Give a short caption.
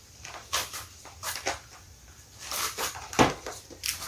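Dogs moving about on a tiled floor: scattered light clicks and taps, irregular and a few at a time.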